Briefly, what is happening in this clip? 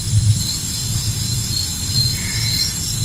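Insects chirping faintly in a steady, repeating pulsed rhythm.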